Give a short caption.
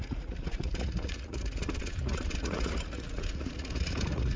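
Mountain bike descending a rocky dirt trail at speed: a steady rumble of wind on the microphone mixed with tyres on dirt and stones. The bike rattles and knocks over bumps.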